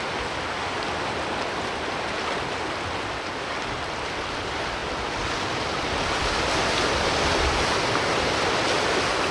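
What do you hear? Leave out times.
Sea waves washing in among the rocks of a rocky shore.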